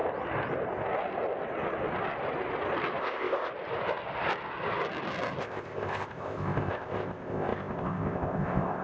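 F-16 fighter jet's engine running in afterburner as the jet turns away: a loud, continuous jet noise with sharp crackling through the middle, the deep rumble growing stronger later on.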